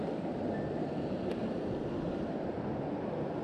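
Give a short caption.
River water rushing steadily over rocky riffles and a small weir, with a few faint clicks now and then.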